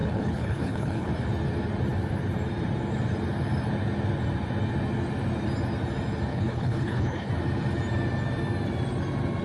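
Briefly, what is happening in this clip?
Wirtgen W 120 CF compact cold milling machine milling asphalt pavement: its diesel engine, the milling drum grinding up the road surface and the discharge conveyor make a steady, unbroken mechanical rumble.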